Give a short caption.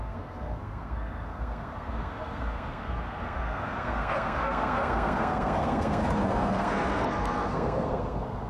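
Vans driving past on a road.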